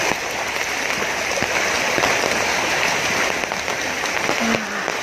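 Steady rain, with many scattered sharp taps of raindrops striking an umbrella held over the camera.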